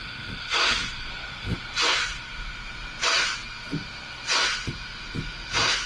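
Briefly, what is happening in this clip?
Märklin 37015 model of the Bavarian S 2/6 steam locomotive.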